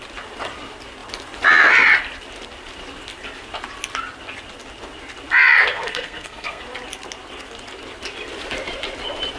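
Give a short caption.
A flock of house crows cawing.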